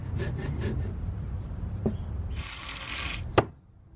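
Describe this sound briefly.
Kitchen prep sounds: a knife scraping the peel off cassava roots.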